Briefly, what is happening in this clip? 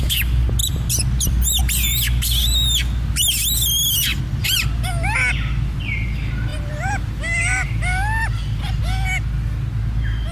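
Macaque calls.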